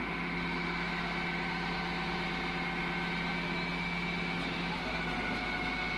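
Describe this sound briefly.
KATO truck crane's engine running steadily as its boom is lowered, with a steady high whine over the engine sound.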